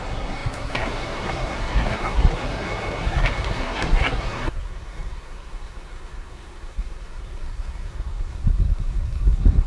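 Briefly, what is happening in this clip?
Footsteps through tall grass, with the stalks swishing and brushing against the walker and the camera, full of small crackles.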